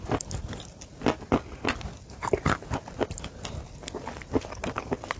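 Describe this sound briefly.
A person chewing and crunching pieces of chalk mixed with clay paste, close to the microphone: crisp cracking bites that come in clusters, with quieter chewing between them.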